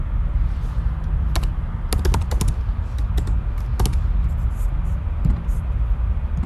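Computer keyboard keystrokes: a quick run of clicks about two seconds in, then scattered single key clicks, over a steady low background hum.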